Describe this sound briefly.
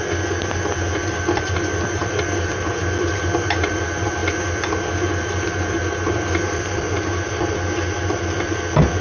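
Electric stand mixer running steadily, its motor and gears humming as the beater mixes cake batter in a glass bowl.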